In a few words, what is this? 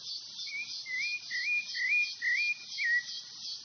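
thrush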